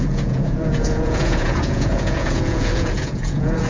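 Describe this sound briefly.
Mitsubishi Mirage Cyborg RS rally car's MIVEC four-cylinder engine running hard, its revs rising and falling with the gear changes. Gravel and stones pelt the underbody throughout, heard from inside the stripped cabin.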